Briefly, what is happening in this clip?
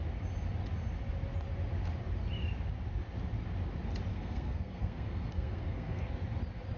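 Wind rumbling on the microphone: a loud, steady low roar that rises and falls, with a few light snaps and rustles of leafy vine shoots being picked by hand.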